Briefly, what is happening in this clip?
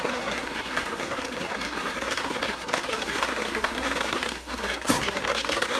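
Small RC-car wheel bearings rattling and swishing inside a plastic bottle of cleaning alcohol as it is shaken continuously to wash the dirt out of them.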